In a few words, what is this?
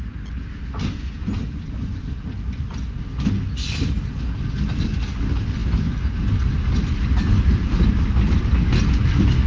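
diesel train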